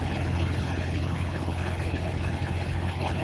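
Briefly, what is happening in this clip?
Farm tractor diesel engine running steadily at a constant speed while it drives the hydraulic tipper lifting the loaded trolley bed to dump earth.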